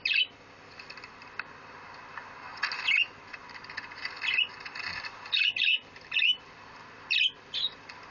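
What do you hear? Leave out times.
Budgerigar chirping: many short, high chirps and calls, some single and some in quick runs of three or four.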